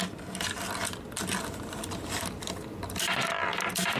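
Small plastic clicks as a marble is pressed into a B-Daman Strike Cobra marble-shooter toy. About three seconds in comes the shot: the marble clatters and rolls across the tabletop in a quick run of rattling clicks.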